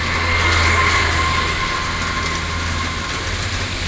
Xinxing Rd., Beitou Dist., Taipei City - Rainy Day